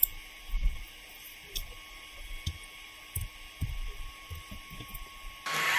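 Stepper motors of a DIY CNC quilting frame driving the sewing-machine carriage 7.5 inches along the Y axis: about five and a half seconds in, a whine starts, rises in pitch as the carriage speeds up, then holds steady. Before that there are only a few faint low knocks and clicks.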